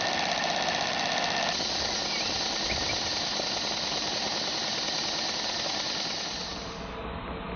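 Stuart Double 10 V twin-cylinder model marine steam engine running on live steam: a steady hiss with fast, even exhaust beats. The sound changes abruptly about one and a half seconds in and again near the end.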